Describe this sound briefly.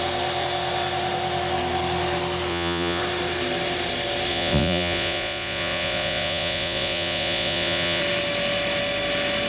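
Align T-Rex 450 XL electric radio-controlled model helicopter flying: a steady high-pitched whine of the electric motor and drivetrain with the hum of the spinning rotors.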